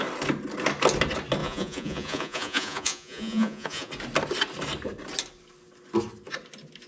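Rapid clicking and rustling of wires and plastic parts being handled and pushed through a small hole in the engine bay. One sharp click about six seconds in, then only a faint steady hum.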